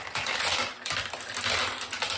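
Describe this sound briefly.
Marbles rolling and clattering down a plastic marble run: a dense, continuous rattle of small clicks as they drop through the tubes and run along the tracks and funnels.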